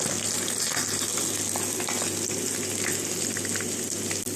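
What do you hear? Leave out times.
Whole fish frying in hot oil in a pan.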